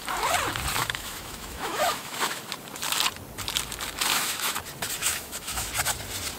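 Backpack being unpacked by hand: a zipper pulled open and nylon fabric and stuff sacks rustling in irregular scratchy bursts as gear is taken out.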